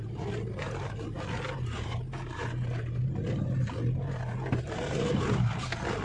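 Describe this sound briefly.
Heavy truck's diesel engine running with a steady low drone, with frequent knocks and rattles as it drives over a very rough, slippery road.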